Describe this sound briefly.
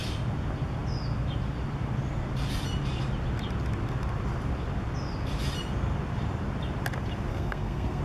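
Black drongo calling.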